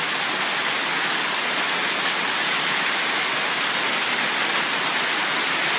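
Steady rushing of a rocky creek tumbling over small cascades and rapids.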